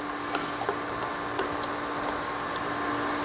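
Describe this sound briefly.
Scattered sharp metallic clicks and knocks of hand tools and parts inside a Borg-Warner 1356 transfer case as the annulus gear's retaining spring is worked out and the gear freed.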